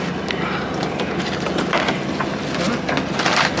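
A small boat's outboard motor idling as a quiet, steady low hum, with a few faint clicks and knocks as a crab trap's rope is hauled in hand over hand.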